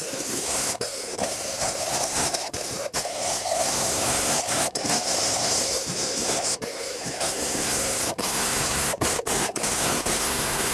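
Die grinder with a small abrasive disc grinding the exhaust manifold's outlet flange clean: a steady gritty hiss over a whine that wavers in pitch as the motor loads and unloads, with many short breaks. It is dressing the gasketless metal-to-metal sealing face for the new pipe.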